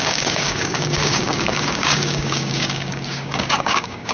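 Cardboard trading-card box being slid out of its sleeve and handled: rustling and scraping packaging with several sharp taps and clicks, the loudest about half a second and one and a half seconds in.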